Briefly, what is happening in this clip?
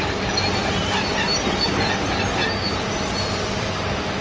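Demolition machinery at work: a steady diesel engine hum with scattered short, high metallic squeals and a few knocks.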